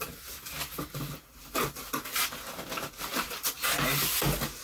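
Cardboard mailing box handled: flaps pulled open and packing paper rustled inside, with scattered rustles and knocks and two louder thumps near the end.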